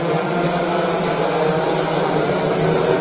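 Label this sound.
motorcycle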